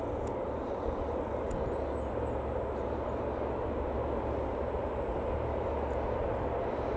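Four Allison T56 turboprop engines of a Lockheed C-130H Hercules running, a steady drone with a low hum beneath it.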